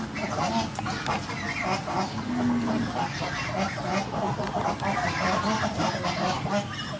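Domestic fowl calling in short, irregular notes, with a brief held call about two seconds in.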